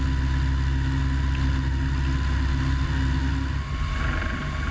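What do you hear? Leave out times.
De Havilland Tiger Moth biplane in flight, its four-cylinder inverted inline engine and propeller droning steadily under slipstream wind rushing past the wing-mounted microphone.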